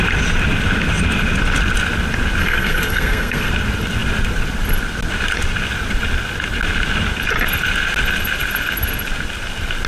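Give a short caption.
Mountain bike riding on a dirt singletrack, heard from a camera on the bike or rider: wind buffeting the microphone and tyre rumble, with a steady high-pitched buzz throughout.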